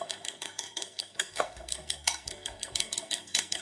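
Fork beating raw eggs in a ceramic bowl, its tines clicking rapidly and evenly against the bowl's sides as the eggs are whisked.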